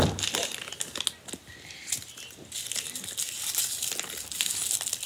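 Small plastic wrappers crinkling and tearing as they are pulled open by hand, a run of quick crackles that gets busier about halfway through.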